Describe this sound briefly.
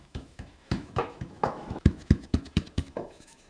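Rapid, even tapping.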